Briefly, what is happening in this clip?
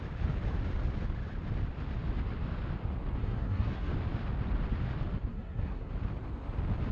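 Wind rushing and buffeting over an action camera's microphone on a moving motorcycle, a steady roar heaviest in the low end, with the Kawasaki Ninja 250SE's parallel-twin engine running underneath at a steady cruise.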